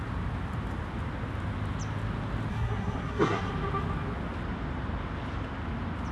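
A single short horn toot about halfway through, over a steady low outdoor rumble of traffic.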